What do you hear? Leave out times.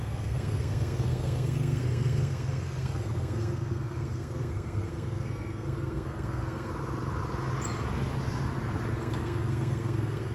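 An engine idling steadily close by, a low even hum, while motorbikes pass in the street.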